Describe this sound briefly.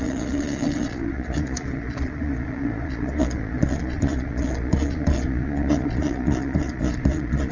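Uni Kuru Toga 0.5 mm mechanical pencil with 2B Pentel lead scratching on paper in many quick, short strokes.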